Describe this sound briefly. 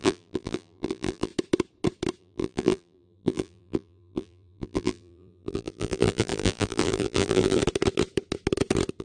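A knetterlint crackling string, a 70 cm ribbon of tiny firecrackers, going off inside a hollowed pumpkin.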